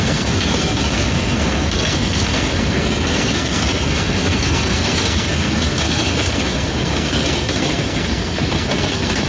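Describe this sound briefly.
Freight train cars rolling past close by: a steady noise of steel wheels on the rails.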